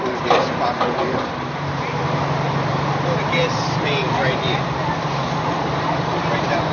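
City street noise with a vehicle engine idling in a low steady hum from about one and a half seconds in, under faint background voices, with a sharp knock about half a second in.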